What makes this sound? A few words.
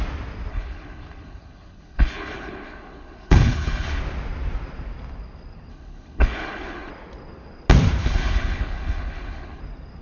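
fireworks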